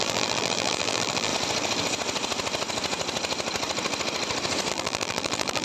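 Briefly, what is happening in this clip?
Diesel-powered rice threshing machine running.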